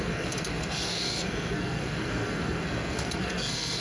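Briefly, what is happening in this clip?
Seagull SC198 compact film camera being fired frame after frame.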